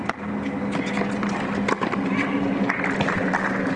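Tennis ball being struck by rackets and bouncing on a hard court during a rally. There is one sharp hit soon after the start and fainter knocks later, over a steady low hum.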